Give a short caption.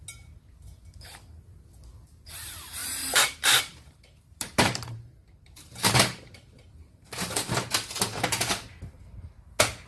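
Cordless drill-driver running in a series of short bursts as it drives short 5 mm hex bolts into a submersible pump's cover. A few light clicks of parts being handled come before the first burst.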